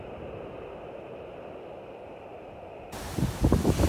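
Low, steady wash of surf breaking on a sandy beach. A little after three seconds in it cuts abruptly to loud gusts of wind buffeting the microphone.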